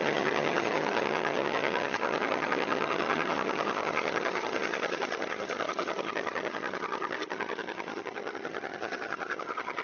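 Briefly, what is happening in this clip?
Sierra Railway No. 28, a Baldwin 2-8-0 steam locomotive, passing with a freight train under steam: a rapid exhaust beat over the clatter of wheels on rail.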